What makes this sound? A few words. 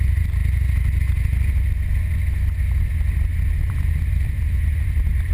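motorcycle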